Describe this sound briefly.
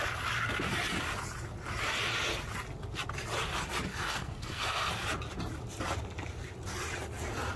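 Steel trowel scraping acrylic fine-finish stucco across a wall in repeated strokes, with a few sharp clicks in between.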